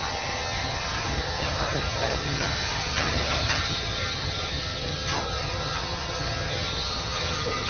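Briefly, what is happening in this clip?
Electric pet grooming clippers running with a steady hum, with a few light clicks.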